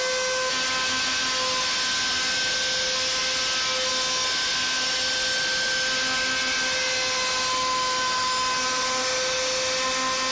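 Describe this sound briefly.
CNC router spindle running at speed, a steady high-pitched whine over a constant hiss.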